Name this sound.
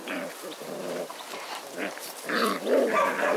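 puppy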